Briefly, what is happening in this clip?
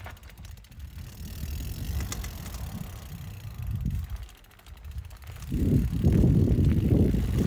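Mountain bike riding a rough trail: tyres rumbling over the ground and the bike rattling and clicking.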